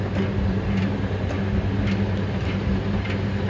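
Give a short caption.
Hoover tumble dryer starting up after a short control-panel beep: the drum motor hums steadily while light knocks clatter irregularly as something loose is thrown back and forth inside the turning drum, which the owner traces to a loose object in one of the drum's hollow cavities.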